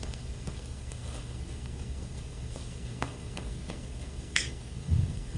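Cloth wiping marker writing off a glass lightboard: faint scattered rubs and ticks, with one sharp click about four seconds in.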